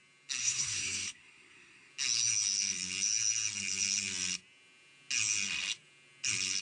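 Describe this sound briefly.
Mini Dremel precision rotary tool grinding through the thin metal shield on a phone motherboard in repeated stop-start passes: a high, hissing grind over the small motor's hum, whose pitch wavers as the bit bites.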